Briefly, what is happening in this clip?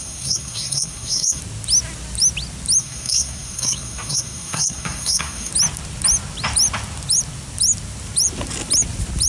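Bulbul nestlings begging in the nest.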